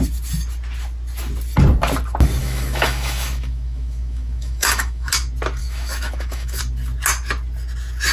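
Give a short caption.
Parts of an over-under 12-gauge shotgun being handled and fitted together: barrels, forend and receiver clicking and knocking against each other in scattered sharp clicks.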